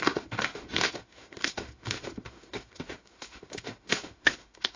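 Hands kneading and pressing a pale blue slime, giving a quick, irregular run of sticky crackles and pops as it squishes and pulls apart, with a couple of sharper snaps about four seconds in.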